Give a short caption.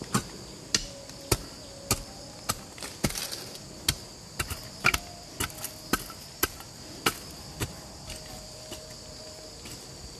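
A steady, high-pitched insect chorus.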